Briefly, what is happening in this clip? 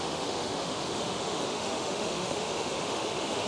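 Rushing water of a brook's waterfalls and cascades, a steady full hiss from the brook running high after days of rain.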